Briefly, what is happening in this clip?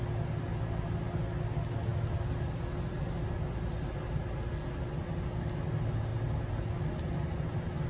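Kintetsu 1400 series electric train running, heard from inside the front of the car: a steady low rumble from the running gear with a constant hum over it.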